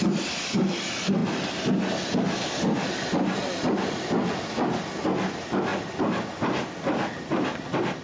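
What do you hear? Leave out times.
GWR Hall-class steam locomotive 4930 Hagley Hall pulling away from a standstill. Steam hisses from its open cylinder drain cocks while its exhaust chuffs begin slowly and quicken steadily as the train gets under way.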